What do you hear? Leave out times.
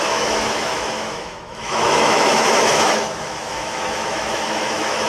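Blue 32 cm ocean drum tilted slowly back and forth, the beads inside rolling across the head in a continuous surf-like wash.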